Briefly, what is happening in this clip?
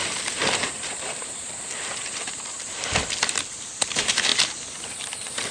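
Green palm leaves rustling and crinkling as they are handled and laid over a bamboo roof frame as thatch, in irregular bursts of crackling. A steady high-pitched whine runs behind.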